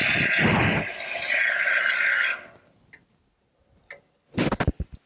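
Aerosol can of expanding spray foam hissing steadily as foam is squirted into a van's sliding-door cavity, cutting off suddenly under three seconds in. A quick cluster of knocks follows about five seconds in.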